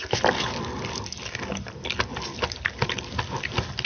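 Close-up wet slurping and sucking as soft raw king crab meat is drawn out of the leg shell by mouth, with many small wet clicks throughout.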